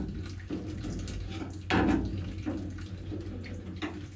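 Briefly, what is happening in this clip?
Spanner working the nuts on a bolted round deck plate: a series of sharp metal clinks and knocks.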